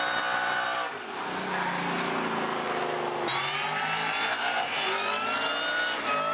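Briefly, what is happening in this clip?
Drift cars at full throttle, the engine note climbing and dropping again and again, with tyre squeal.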